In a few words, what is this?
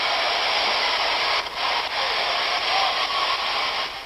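noise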